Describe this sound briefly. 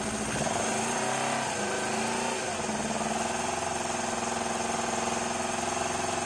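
Air-cooled twin-cylinder motorcycle engine running steadily at idle while warming up, its helical camshaft set to minimum duration like a standard cam.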